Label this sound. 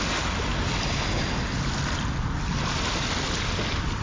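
ocean waves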